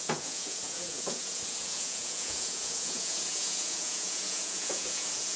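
Water running steadily from an open, disconnected plumbing pipe, a constant hiss, with a few faint knocks.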